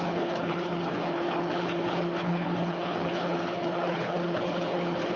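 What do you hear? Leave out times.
French fry processing line machinery running: electric gear motors driving mesh-belt and inclined flighted conveyors. It makes a steady hum over a constant rushing noise that does not change.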